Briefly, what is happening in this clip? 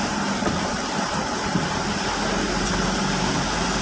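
Steady rain mixed with a moving vehicle's engine running and its tyres on a wet road.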